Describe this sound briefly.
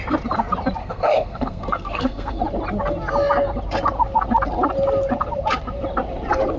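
Desi (native free-range) chickens clucking, many short soft clucks overlapping from several birds.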